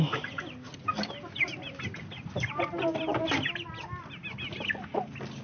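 Chickens clucking, with a quick run of short, high chirping calls in the middle and a few light knocks.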